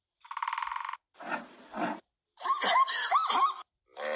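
Recorded animal calls played one after another. First a woodpecker's fast rattling call, then a few harsher calls with quick pitch sweeps. Near the end a zebu starts to low.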